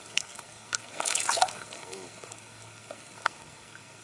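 A brief splash of water about a second in, amid a few light clicks over a low steady hum.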